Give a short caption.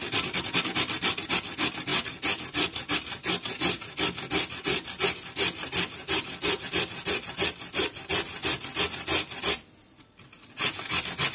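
A carrot being grated on a stainless steel box grater.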